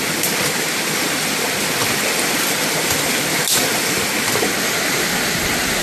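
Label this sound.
firewood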